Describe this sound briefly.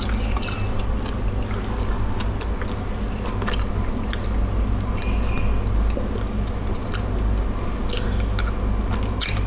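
A person chewing and biting food close to the microphone, with many small scattered clicks of mouth and fingers, while eating fried fish by hand. A steady low hum lies underneath.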